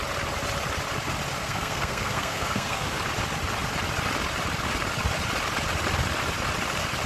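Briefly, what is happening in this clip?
Wind rushing past a Yamaha Tracer 900 GT motorcycle at highway speed, with its three-cylinder engine underneath.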